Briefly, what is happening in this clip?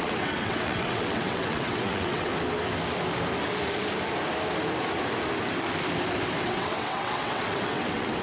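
Many demolition derby cars' engines revving at once, a loud steady din of overlapping engine notes rising and falling as the cars push and ram each other.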